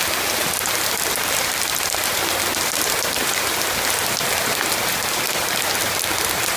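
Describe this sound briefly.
Light rain falling: a faint, steady hiss dotted with many sharp ticks of drops striking nearby.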